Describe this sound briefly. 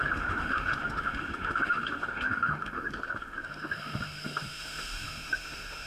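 Scuba diver's breathing recorded underwater.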